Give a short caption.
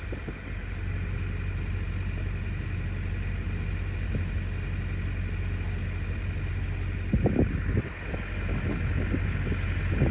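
Steady low engine hum of a vehicle aboard a river cable ferry during the crossing, heard from inside a car, with irregular low thumps throughout.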